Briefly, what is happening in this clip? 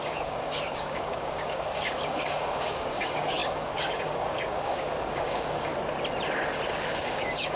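Birds calling in short, scattered notes over a steady wash of water running over rocks, with a faint steady low hum beneath.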